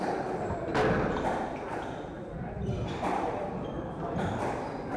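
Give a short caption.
A squash rally: the rubber ball cracks off the rackets and smacks against the court walls again and again in sharp, irregular hits that echo in the hall. Voices murmur underneath.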